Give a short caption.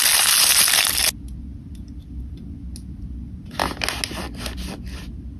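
Foil blind-bag packet being torn open and crinkled.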